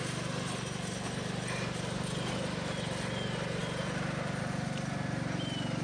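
Riding lawn mower engine running steadily, growing louder near the end as the mower comes closer.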